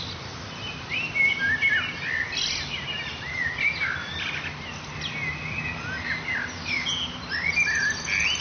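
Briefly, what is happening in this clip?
A chorus of many small songbirds chirping and whistling at once, dense and unbroken.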